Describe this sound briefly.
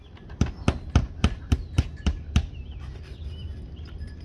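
Hammer driving a nail into vinyl siding on a wooden wall: a quick run of about six strikes, a short pause.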